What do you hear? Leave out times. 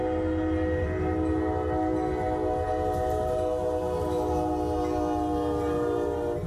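CSX SD40-2 diesel-electric locomotive running light, its diesel engine a steady low rumble throughout.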